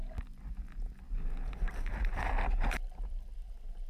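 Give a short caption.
Muffled underwater rumble and wash of water around a camera on a speargun while snorkeling.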